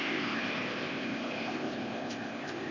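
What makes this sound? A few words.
engine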